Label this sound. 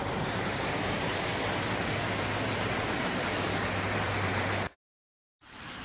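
rain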